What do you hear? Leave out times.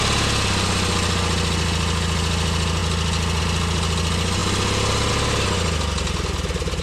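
Propane-fuelled Onan engine of a Grove Stevedore mobile crane running steadily.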